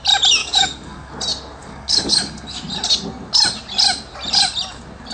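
Cockatoos squawking: a string of short, harsh, high-pitched calls, two or three a second.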